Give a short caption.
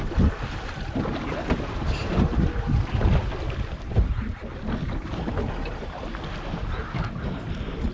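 Wind buffeting the microphone on an open boat at sea, over water lapping at the hull, with irregular knocks and bumps throughout.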